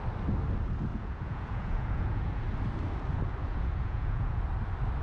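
Wind buffeting the microphone of a bicycle-mounted camera while riding, a steady low rumble, over the hiss of car traffic on a wet road.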